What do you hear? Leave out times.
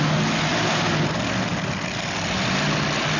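Heavy tractor engines idling steadily, a low, even rumble with no revving.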